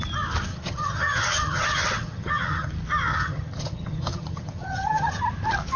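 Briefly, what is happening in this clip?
Hens calling softly in short clustered notes, with small ticks and rustles of scratching and pecking in hay.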